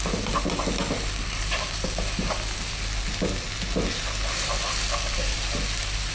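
Chopped onions with ginger garlic paste frying in ghee in a non-stick wok: a steady sizzle, with a wooden spoon scraping and tapping against the pan as it stirs.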